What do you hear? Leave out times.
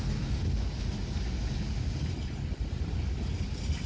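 Kansas City Southern mixed freight train's cars rolling past at steady speed: a continuous rumble of steel wheels on the rails.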